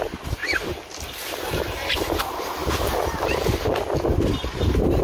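Wind rumbling on a phone microphone, with irregular knocks and scuffs from footsteps on concrete and from handling the phone while walking.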